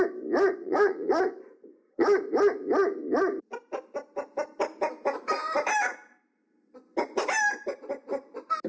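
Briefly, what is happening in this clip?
Recorded chicken calls: bursts of rapid clucking and cackling, played over several times with short breaks between them.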